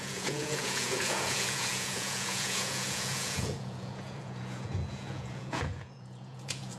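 Water running in a steady stream for about four seconds, then cut off, over a steady low hum. A few light knocks follow.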